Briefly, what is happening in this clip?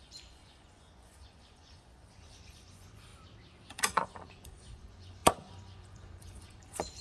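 Knife cutting through raw beef hooves on a wooden chopping board.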